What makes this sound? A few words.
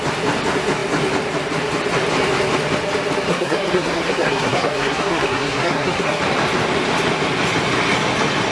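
steam locomotive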